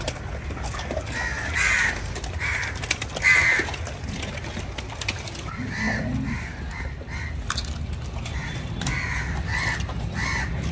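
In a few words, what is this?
animal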